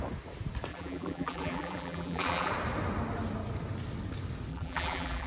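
Sharp knocks from hard hits, the loudest about two seconds in and two more close together near the end, each trailing off in a short hiss of echo.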